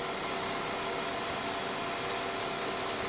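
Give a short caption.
Class 172 diesel multiple unit idling at a platform, its underfloor diesel engines giving a steady hum with several held tones.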